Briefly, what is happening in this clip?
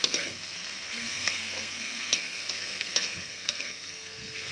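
Food sizzling in a steel wok while a spatula stirs and scrapes it, with irregular sharp clacks of the spatula against the pan.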